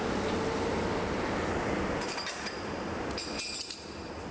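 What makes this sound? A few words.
go-kart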